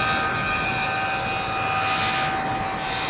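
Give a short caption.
Radio-controlled scale Huey model helicopter in flight: a steady high whine of its motor and rotor.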